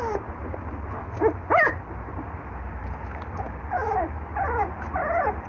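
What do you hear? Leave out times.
A litter of young puppies, their eyes just opening, whimpering and squeaking. It is a run of short squeals that fall in pitch.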